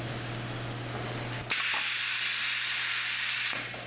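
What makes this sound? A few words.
factory machinery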